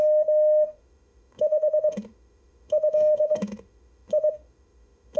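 Morse code sent by hand on a chrome semi-automatic 'bug' telegraph key. The radio's steady mid-pitched sidetone beeps out dits and dahs in five short runs of characters, and the key's contacts click along with it.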